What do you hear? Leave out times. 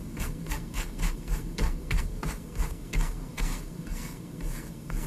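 Flat paintbrush brushing back and forth across a small textured canvas in quick, short scratchy strokes.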